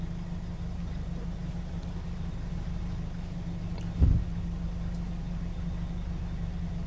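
A vehicle engine idling steadily, with a single short low thump about four seconds in.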